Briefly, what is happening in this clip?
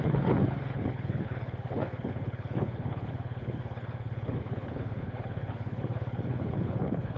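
Motorcycle engine running steadily at low speed, with scattered knocks and rattles as the bike rides over a rough, potholed dirt road.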